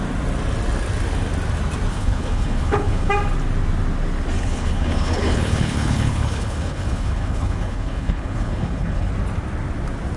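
Road traffic running past at street level, a steady low rumble of car engines and tyres, with two quick toots of a vehicle horn about three seconds in.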